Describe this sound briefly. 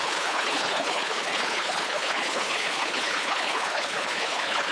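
Shallow rocky stream running over and between stones: a steady, even rush of water.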